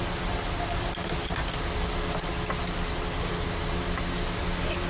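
A few light, scattered clicks and taps of a screwdriver and fingers working at the water pump's toothed pulley and belt on the plastic pump housing, the sharpest cluster about a second in, over a steady low hum.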